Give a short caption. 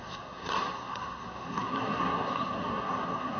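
Tennis racket striking the ball on two serves.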